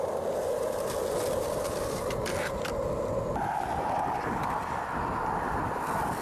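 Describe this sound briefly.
Skateboard wheels rolling on a concrete skatepark surface, a steady rolling noise, with a few sharp clacks of the board popping and landing.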